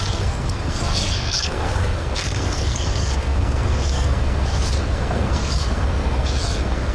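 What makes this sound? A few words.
fly line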